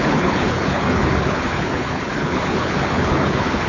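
Steady rushing noise of ocean surf and wind along a rocky coral shore.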